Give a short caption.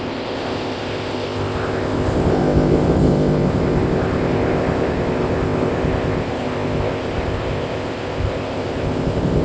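Ocean surf breaking on the reef offshore.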